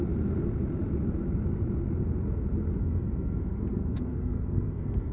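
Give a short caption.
Jet airliner cabin noise while the plane rolls on the ground.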